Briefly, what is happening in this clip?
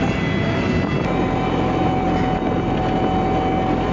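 M1 Abrams tanks' gas turbine engines running with a steady high whine over a low rumble.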